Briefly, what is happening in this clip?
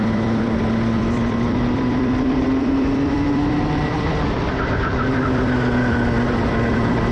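Two-stroke racing kart engine running hard.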